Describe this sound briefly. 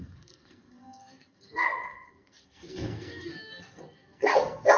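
Dog barking in a shelter kennel.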